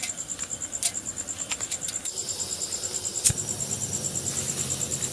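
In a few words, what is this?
camping stove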